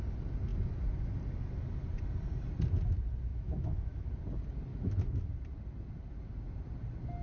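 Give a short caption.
Steady road noise heard inside a moving car's cabin: tyres and engine at cruising speed on a smooth expressway.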